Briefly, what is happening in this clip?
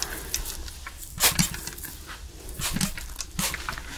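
Hand-pumped trigger spray bottle misting water onto hair: a run of short, irregular spritzes, with soft sounds of the hair being handled between them.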